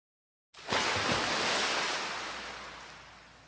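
After a moment of silence, a rush of noise like breaking surf starts abruptly and slowly fades away.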